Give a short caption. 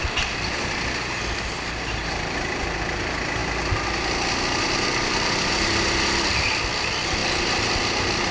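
Go-kart running at racing speed, heard from on board: a steady mechanical drone mixed with rushing noise.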